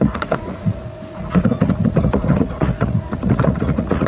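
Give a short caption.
Typing on a computer keyboard.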